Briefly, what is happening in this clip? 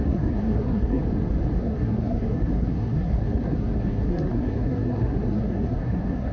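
Airliner cabin noise during descent: a steady, loud low rumble of jet engines and rushing air, with a few faint ticks.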